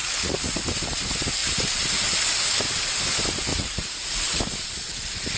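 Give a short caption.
Car driving through floodwater.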